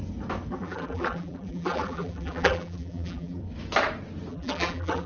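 Sliced onion being put into a cooking dish by hand: a series of light knocks and clatters, about seven, spread out irregularly over a steady low hum.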